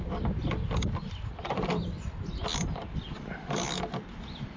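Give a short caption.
3/8-inch drive socket ratchet clicking in a long series of sharp clicks as it works stubborn, oil-soaked tail-light mounting bolts loose.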